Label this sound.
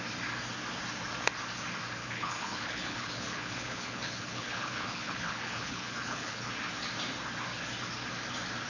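running water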